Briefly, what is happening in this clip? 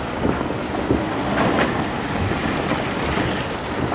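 Kintetsu 15200-series eight-car train running on away from the crossing with a steady rumble of wheels on rail.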